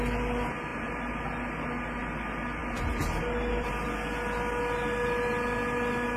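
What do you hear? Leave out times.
Steady machine hum from a wire-rope swaging press, with several steady whining tones that drop out and come back as the press works.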